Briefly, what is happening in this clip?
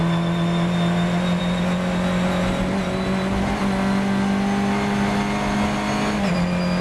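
FunCup Beetle-bodied race car's engine heard loud from inside the car at racing speed.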